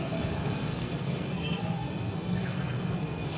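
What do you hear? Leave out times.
Steady road traffic noise from motorcycles and cars passing on the roundabout road. Short, high chirps come and go several times over it.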